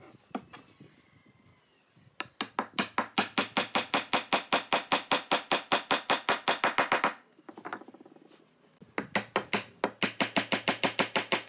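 Cordless impact driver running in two long bursts of rapid, even hammering, about seven or eight blows a second, each burst getting a little louder near its end as a screw is driven home into the pine frame.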